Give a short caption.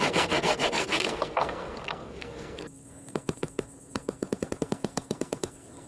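Silky Pocket Boy 170 folding saw cutting through dead wood with quick, rhythmic back-and-forth rasping strokes, in several short runs with brief pauses between them.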